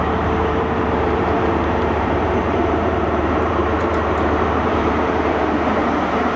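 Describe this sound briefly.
A steam locomotive working slowly.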